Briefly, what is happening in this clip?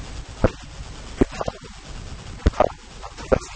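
A man speaking to the camera, his voice coming through as short clipped sounds with near-quiet gaps between them.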